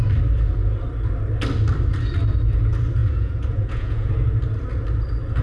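Volleyball play in a sports hall: a few sharp smacks of the ball being struck, the clearest about one and a half seconds in, over a steady low rumble.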